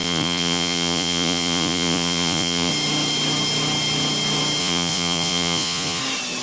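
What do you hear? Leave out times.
Electric belt grinder running steadily while a steel knife blade is held to the belt to sharpen its edge.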